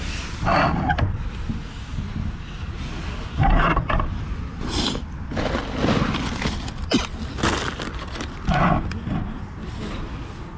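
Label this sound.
handling noise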